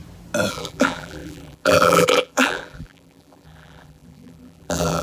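A woman burping over and over: two short burps, then a louder, longer burp about two seconds in followed by a short one, and two more short burps near the end.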